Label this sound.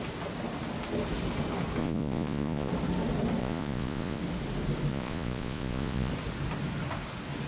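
thunderstorm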